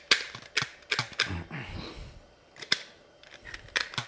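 A hand tool scraping and picking at a Honda S-Wing 125's variator pulley, giving a string of sharp, irregular clicks and short scrapes, with a softer rasp about two seconds in. The metal being scraped off is build-up raised by friction when the variator worked loose.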